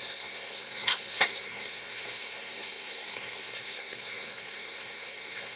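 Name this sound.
frying vegetables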